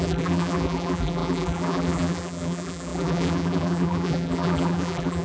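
Ghost-train ride car rolling along its track: a steady low rumble with irregular rattling and clatter from the wheels and car.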